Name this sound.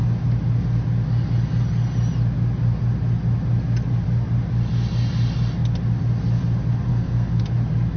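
hum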